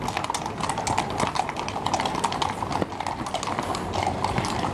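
Hooves of a troop of cavalry horses clip-clopping at a walk on cobblestones, many hooves striking out of step in a dense, irregular clatter.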